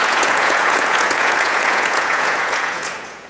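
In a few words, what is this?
audience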